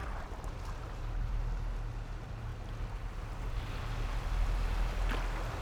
Bali, New Taipei City - Tidal sound
New Taipei City, Bali District, 左岸八里碼頭